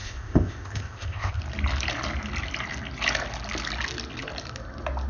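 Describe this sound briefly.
Fermented flour-and-water slurry poured from a plastic jug into a steel pot of boiling water and stirred in with a metal spoon: liquid splashing and bubbling.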